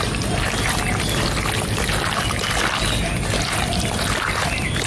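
Hands squeezing and turning raw chicken pieces in wet spice paste and mustard oil in a steel bowl: continuous wet squelching and slapping, dotted with small clicks.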